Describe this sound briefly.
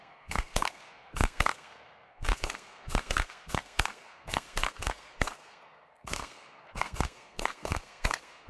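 Pistols firing in quick, uneven, overlapping strings from more than one shooter, about thirty sharp shots in all, each trailing off in a short echo.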